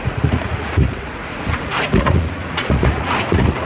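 Low rumble of wind buffeting a handheld microphone, with irregular thumps of handling and steps as the camera is carried along.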